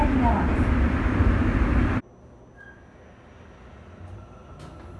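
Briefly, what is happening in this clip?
Sapporo Subway Namboku Line train.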